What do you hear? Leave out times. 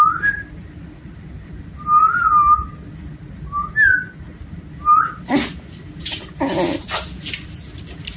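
Water splashing and spraying as a husky climbs out of a plastic tub of water and shakes itself off.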